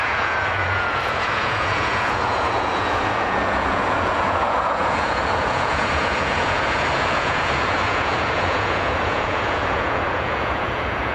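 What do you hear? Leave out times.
Arriving jet airliner passing by, its engine noise building up and holding loud.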